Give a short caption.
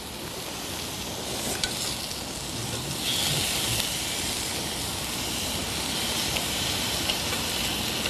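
Thin slices of marbled beef sirloin sizzling as they cook on a hot pan: a steady hiss with scattered small pops and crackles.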